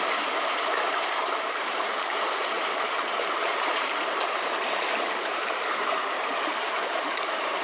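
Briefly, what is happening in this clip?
Shallow, muddy stream running steadily over a sandy bed: a continuous rush of water.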